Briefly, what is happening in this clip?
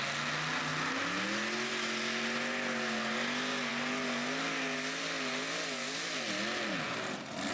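Multi-engine modified pulling tractors running at full throttle while dragging a weight-transfer sled, loud throughout.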